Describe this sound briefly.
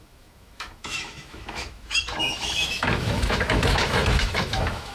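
Wooden hand loom being worked in twill weaving: wooden knocks, creaks and rattles of its moving parts.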